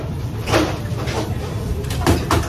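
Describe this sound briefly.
Restaurant kitchen clatter: metal cookware and utensils knock and clank against each other several times, a few with a short ring, over a steady low rumble.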